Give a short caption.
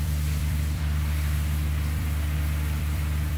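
A steady low mechanical hum, like a running motor, under a soft hiss of water spraying from a handheld shower head onto tiles.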